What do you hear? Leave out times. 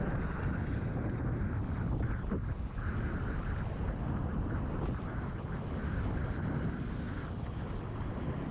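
Ocean water rushing and churning close to the microphone with wind buffeting it, as a surfboard rides a breaking wave.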